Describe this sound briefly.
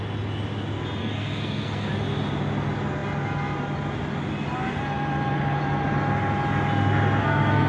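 Propeller drone and turbine whine of turboprop aircraft flying over in formation, a large four-engine transport with a smaller twin-engine one.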